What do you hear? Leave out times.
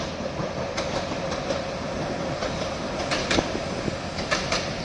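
A rake of railway oil tank wagons rolling past over a steady rumble, the wheels clacking over rail joints in quick pairs several times.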